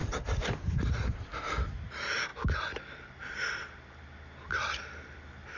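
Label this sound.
breathing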